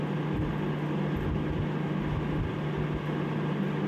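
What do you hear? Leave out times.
Aquarium aeration running: a steady hum with a hiss of bubbling air from the air-driven sponge filters.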